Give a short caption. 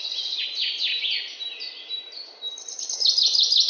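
A flock of waxwings giving high, buzzy trilling calls together.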